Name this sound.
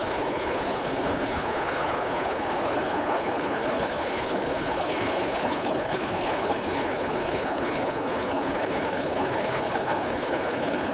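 freight train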